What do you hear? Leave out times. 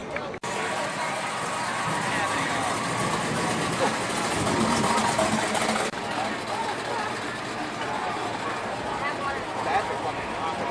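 Crowd chatter mixed with a vehicle engine running, in a steady, dense wash of sound.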